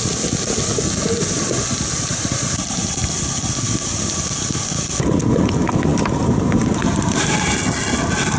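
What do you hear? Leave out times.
Wood campfire crackling, with many small pops.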